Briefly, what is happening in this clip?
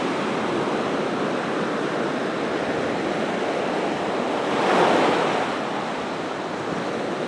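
Ocean surf breaking on a shore.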